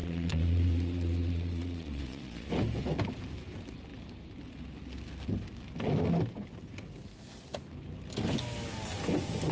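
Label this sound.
car in rain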